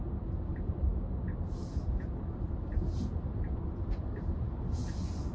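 Steady road and tyre rumble inside a moving Tesla's cabin, with the turn signal ticking faintly about every 0.7 seconds. Two brief hisses come about two and five seconds in.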